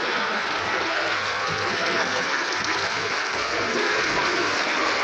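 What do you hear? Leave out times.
Torrential rain pouring onto paved ground, puddles and trees: a steady, unbroken hiss of rain.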